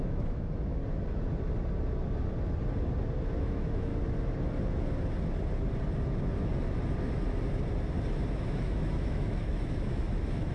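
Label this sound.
car engine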